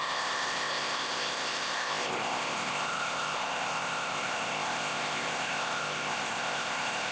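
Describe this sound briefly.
Scag Tiger Cat zero-turn mower engine running steadily.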